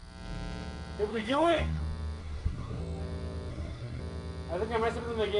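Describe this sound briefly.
A steady low electrical hum.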